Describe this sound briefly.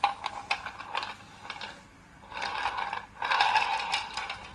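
Small plywood board riding on steel ball bearings, pushed across a tile floor: clicks as it is set down.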